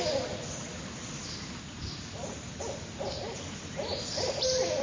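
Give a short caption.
Barred owl hooting in several runs of short hoots, two of them ending in a longer drawn-out note.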